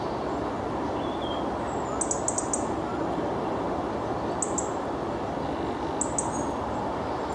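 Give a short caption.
Small birds, coal tits among them, calling: thin, very high-pitched calls and short rapid trills, with a few notes sweeping downward, scattered irregularly over a steady background noise.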